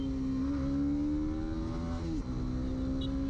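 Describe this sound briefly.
Honda CB300R's 286 cc single-cylinder engine under way, its pitch repeatedly climbing under throttle and dropping back as the bike accelerates and changes gear.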